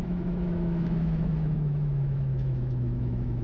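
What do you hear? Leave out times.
Nissan Juke's turbocharged 1.6-litre four-cylinder engine being driven hard on a track lap, its pitch climbing and falling as it accelerates and backs off.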